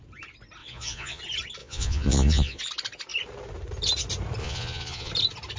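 A flock of budgerigars chirping and chattering in short high calls, with wings flapping; a burst of wingbeats about two seconds in is the loudest sound.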